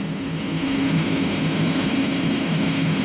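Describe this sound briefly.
Air plasma cutter on a CNC table cutting steel plate: after a low hum.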